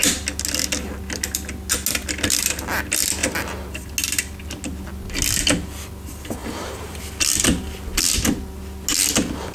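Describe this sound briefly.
Socket ratchet wrench clicking in repeated bursts as it turns the forcing screw of a gear puller, drawing the pulley off an old 1 HP Driver Line electric motor's shaft.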